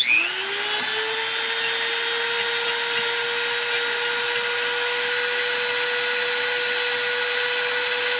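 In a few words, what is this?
rotary tool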